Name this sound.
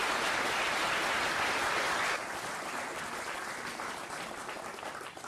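applause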